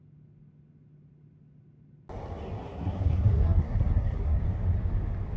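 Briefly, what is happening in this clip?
Steady low drone of an airliner cabin.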